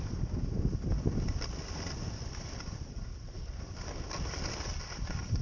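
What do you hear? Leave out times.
Wind buffeting an action camera's microphone during a downhill ski run, with the hiss and scrape of skis on snow.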